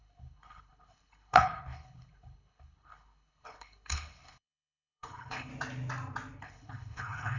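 Two knocks on a wooden rolling board while paratha dough is worked with a rolling pin, the first sharp and loud. About four and a half seconds in comes a quick run of slaps as the flattened paratha is patted back and forth between the palms.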